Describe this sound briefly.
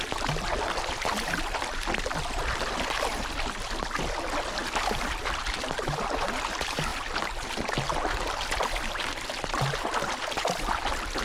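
Goat River's water running and splashing steadily, a dense rush full of small splashes.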